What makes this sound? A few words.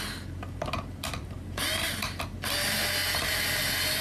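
electric screwdriver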